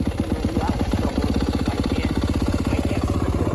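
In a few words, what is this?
dirt bike engine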